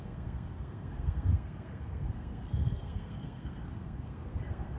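Outdoor ambience of gusty wind buffeting the microphone, with a faint bird's rapid run of short, evenly repeated notes about halfway through and a couple of faint falling whistled calls soon after.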